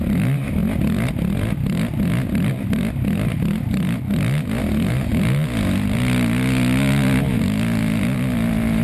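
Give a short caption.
Off-road motorcycle engine revving hard and falling back again and again as the rider accelerates, shifts and brakes at race pace.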